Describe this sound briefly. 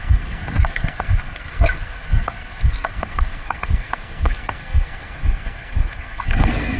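Underwater sound picked up through a diver's action-camera housing.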